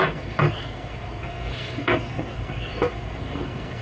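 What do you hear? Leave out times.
Cast-iron float chamber and bellows assembly of a boiler water-level control being handled and shifted on a workbench.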